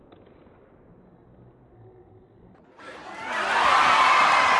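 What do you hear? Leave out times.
Low background murmur of an arena crowd.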